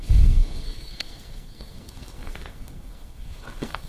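A low thump about half a second in, then scattered light clicks and crunches: footsteps on rubble and broken plaster.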